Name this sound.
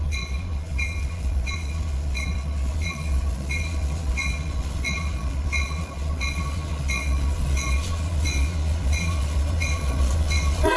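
diesel locomotive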